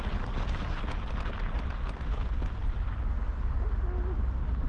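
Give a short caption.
Wind buffeting the action camera's microphone while riding a mountain bike on studded winter tyres: a steady rumbling rush.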